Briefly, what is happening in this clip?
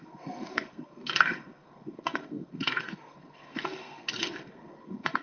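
Bull elephant seal giving its threat call.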